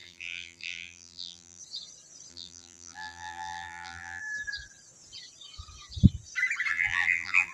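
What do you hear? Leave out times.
Small birds chirping: short high chirps repeat throughout.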